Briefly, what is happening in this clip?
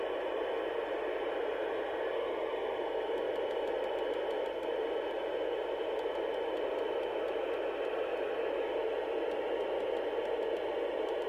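York JCB863 FM CB radio's speaker giving open-squelch receiver hiss from its roof aerial on empty channels, no station coming through.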